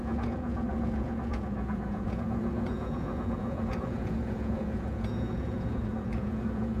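Small amusement-park ride train running along its narrow track: a loud, steady mechanical hum and rumble from the drive, with scattered clicks and rattles as it rolls.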